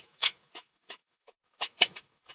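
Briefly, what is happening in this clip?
Goulash faintly crackling and spitting in a cast-iron pot as the buttermilk and meat juices cook down.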